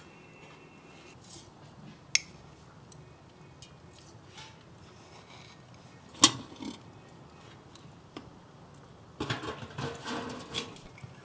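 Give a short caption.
Metal cookware handled at a wood stove.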